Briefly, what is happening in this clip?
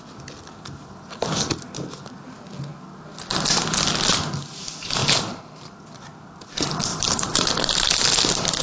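Trading cards and paper being handled by hand: scattered rustles and a click.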